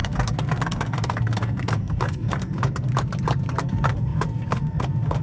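A group of passengers applauding in an airliner cabin: many separate hand claps in an uneven patter, over the cabin's steady low drone.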